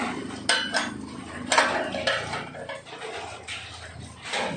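A few scattered light clicks and knocks as hands handle the steel cover plate over the lock of a welded tubular steel grill gate.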